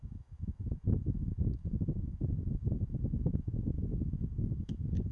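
A carving knife shaving a small hand-held wooden figure, close up: a continuous crackling, rubbing scrape, with a couple of sharp ticks near the end.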